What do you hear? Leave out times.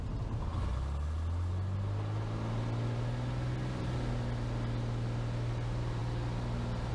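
Cessna 182S's six-cylinder Lycoming engine and propeller heard from inside the cabin, running steadily.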